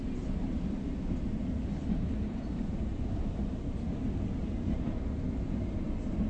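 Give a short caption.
LRT Line 1 light-rail train running between stations, heard from inside the carriage: a steady low rumble of wheels and motors.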